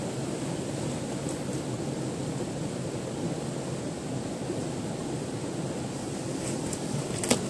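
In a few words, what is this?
dog tags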